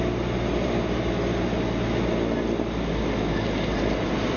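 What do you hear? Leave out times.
Steady drone of a Cessna 172's piston engine and propeller heard from inside the cabin, over airflow noise. The engine note shifts a few times.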